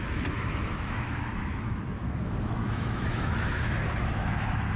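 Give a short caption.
Highway traffic passing: a semi-trailer truck and other vehicles go by, tyre and engine noise swelling and fading in turn.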